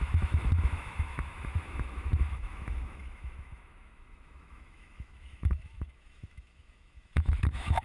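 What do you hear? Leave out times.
Skis sliding and scraping over soft spring snow at speed, with wind buffeting the camera microphone.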